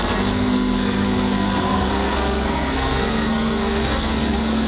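A vehicle engine running steadily and loudly, with a constant noisy din over it.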